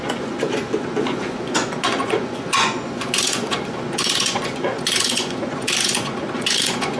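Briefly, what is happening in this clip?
Hand ratchet wrench tightening the spindle nut on a front disc brake hub.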